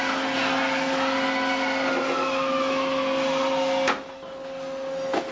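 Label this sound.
machinery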